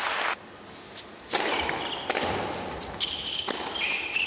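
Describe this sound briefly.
Tennis rally on an indoor hard court: the ball is struck by rackets and bounces on the court in a run of sharp knocks, with short high squeaks from the players' shoes.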